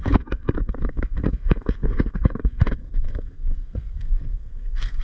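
Footsteps crunching on dry dirt and gravel, a quick run of steps that thins out after about three seconds, over a steady low rumble.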